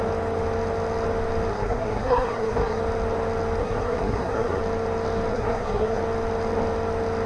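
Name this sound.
mains hum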